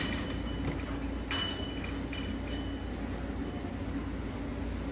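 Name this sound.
waffle iron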